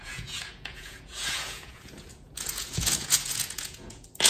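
A hand rummaging in a cloth bag of wooden Scrabble tiles: the fabric rustles and the tiles click against one another, with a louder clatter near the end.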